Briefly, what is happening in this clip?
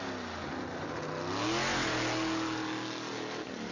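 Gasser drag cars racing down the strip at full throttle, their engine pitch climbing and dropping back again and again with the gear changes.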